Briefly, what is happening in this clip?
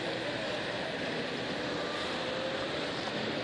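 Steady noise of road traffic passing on a wet highway, with tyres hissing on the road.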